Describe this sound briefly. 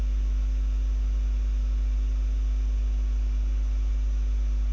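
Steady low electrical hum, mains hum on the recording, unchanging throughout.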